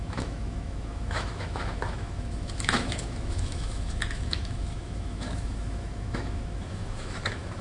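Hands working potting soil and fern fronds in a ceramic pot: scattered soft rustles and light clicks, the loudest about three seconds in.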